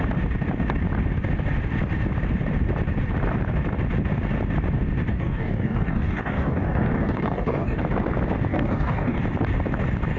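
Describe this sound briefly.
Steady wind buffeting the microphone over the running engine and tyre noise of a moving vehicle.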